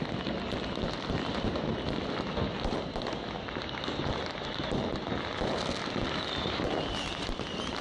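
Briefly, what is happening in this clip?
Many fireworks and firecrackers going off at once: a dense, unbroken run of bangs and crackling with no pause.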